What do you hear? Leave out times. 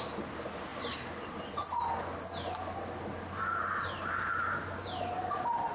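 Small birds calling.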